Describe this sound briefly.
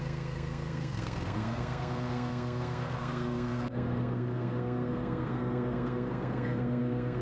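Toro TimeCutter 75750 zero-turn riding mower's engine running.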